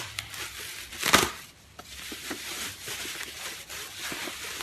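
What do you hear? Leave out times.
Packaging being crumpled and rustled by hand as a parcel is unpacked.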